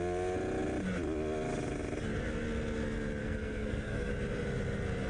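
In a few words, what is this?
motorcycle engine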